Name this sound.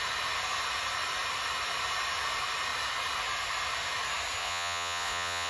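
heat gun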